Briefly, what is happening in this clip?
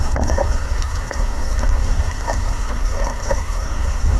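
Muffled underwater sound through a camera housing worn by a freediver.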